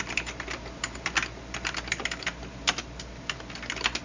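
Keystrokes on a computer keyboard as a shell command is typed. The clicks come in quick, irregular runs with short pauses between them.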